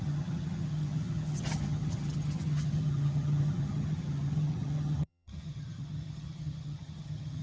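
Steady low outdoor background rumble with a few faint rustles about one and a half seconds in; it cuts out for a moment a little past halfway and carries on quieter after.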